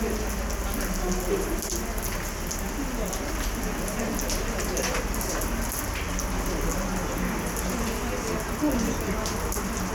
Thorn House at Park Słotwiński, Krynica-Zdrój, Polska - (654 BI) talks at thorn house
Binaural recording of talks in a round thorn house / graduation tower in Park Slotwiński.
Recorded with DPA 4560 on Sound Devices MixPre6 II.
województwo małopolskie, Polska, 26 July 2020, 13:00